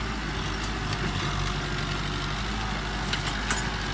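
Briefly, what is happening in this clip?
Kubota M6040 tractor's diesel engine running under load while it pulls a disc harrow, its note rising and falling a little.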